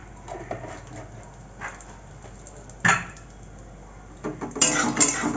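A metal spatula stirring roasting peanuts in a metal kadai, the nuts rattling and the spatula scraping the pan, starting near the end. Before that, only a sharp knock about two and a half seconds in.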